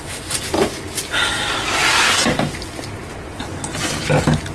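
Plastic jugs of soap batter being moved around on a tabletop: a brief scrape followed by several sharp knocks as they are set down, the strongest about halfway through and just before the end.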